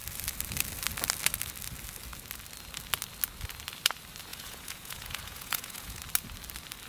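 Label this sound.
brush fire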